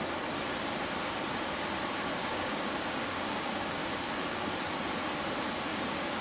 觀音瀑布, 埔里鎮 Nantou County - waterfalls
waterfalls
Zoom H2n MS+ XY